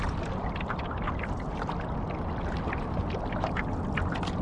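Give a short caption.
Stand-up paddleboard paddle dipping and pulling through river water, with water splashing and trickling off the blade.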